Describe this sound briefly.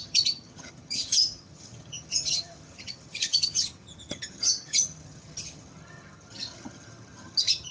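Lovebirds chirping.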